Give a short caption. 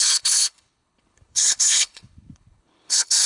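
Compressed-air blow gun blasting air through a bank of Honda VFR400 carburettors to clear dirt from blocked jets and passages.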